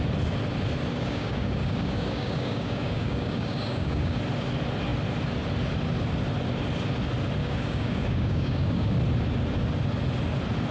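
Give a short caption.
Steady drone of running engine-driven machinery, with a constant low hum holding one pitch.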